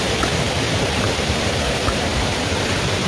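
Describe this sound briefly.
Steady rushing noise of stream water flowing down from the waterfall.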